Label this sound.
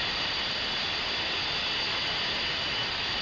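dust extractor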